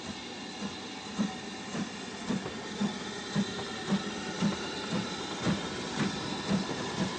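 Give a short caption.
BR Standard Class 4 2-6-4 steam tank engine pulling away with its train.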